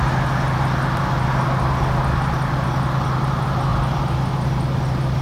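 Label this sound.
car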